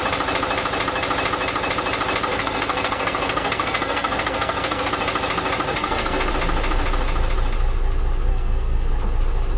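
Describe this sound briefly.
Engine running steadily with a fine, fast beat.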